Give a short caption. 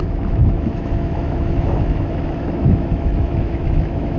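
Steady drone of a boat engine, with wind buffeting the microphone.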